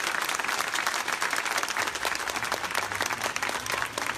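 Crowd applauding steadily, a dense patter of many separate claps.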